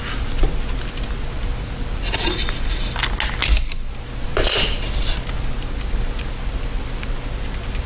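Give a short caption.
Handling noise of a camera and its small parts: scattered clicks, scrapes and rustles.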